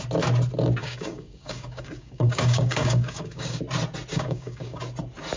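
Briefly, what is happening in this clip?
Screwdriver being forced and worked through the plastic inner wall and insulation of a refrigerator cabinet to make a hole for a cable.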